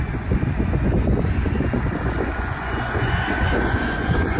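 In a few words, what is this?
bus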